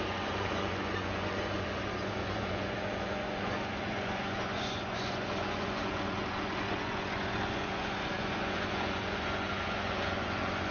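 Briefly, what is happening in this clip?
Diesel farm tractor engines idling steadily at low revs.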